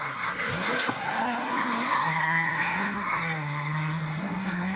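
Drift car sliding sideways: its engine revs up and down in pitch over loud, continuous tyre squeal.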